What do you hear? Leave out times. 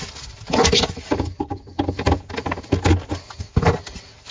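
Handling noise in the cabinet under a kitchen sink: hands rustling paper towels and knocking against the plastic drain pipes and cabinet.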